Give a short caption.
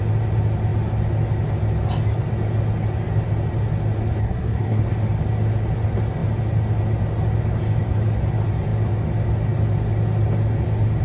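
Airbus A350 cabin noise on final approach: a steady low drone from the Rolls-Royce Trent XWB engines at approach thrust and the airflow over the airframe, heard from inside the cabin.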